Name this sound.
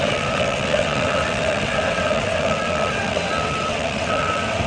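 backup alarm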